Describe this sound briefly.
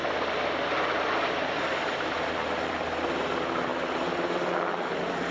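UH-60J rescue helicopter running steadily, its twin turboshaft engines and rotor making a loud, continuous noise.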